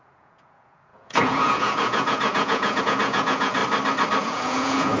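Onan standby generator's engine turning over on its electric starter with a rapid, even chugging rhythm, starting suddenly about a second in. After about three seconds of cranking it catches and runs up into a steady, louder run.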